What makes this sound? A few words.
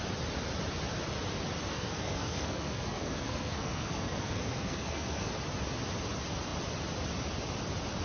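waterfall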